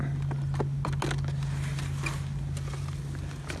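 Two sharp plastic clicks about a second apart from the spool-head lid of a corded electric string trimmer as it is pressed and snapped into place, over a faint steady low hum.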